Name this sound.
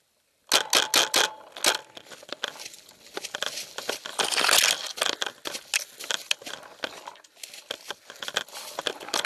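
paintball marker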